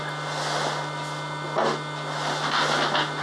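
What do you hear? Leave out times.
A steady low electrical hum, broken by a scattering of short clicks and knocks. These come from small counting cubes and a wooden pattern board being handled on a wooden table.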